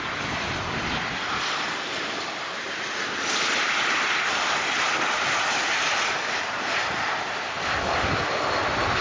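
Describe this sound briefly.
Boeing 737-900 jet airliner landing, its CFM56 turbofan engines running with a steady jet noise.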